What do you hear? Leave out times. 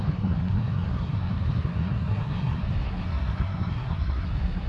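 Boeing 737-400's CFM56 jet engines running as the airliner rolls down the runway, a steady roar that slowly fades as the plane moves away.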